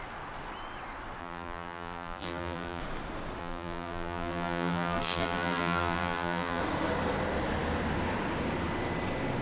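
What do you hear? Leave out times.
KTM 890 Adventure's parallel-twin engine.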